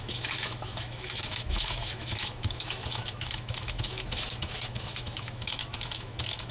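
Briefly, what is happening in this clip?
Flat brush dabbing and spreading white glue across paper: a long run of small, irregular clicks and scratchy strokes over a steady low hum.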